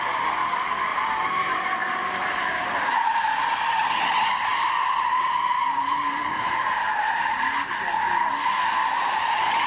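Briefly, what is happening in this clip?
A GMC pickup truck's tires squeal without a break as it spins donuts, one continuous screech that wavers slightly in pitch.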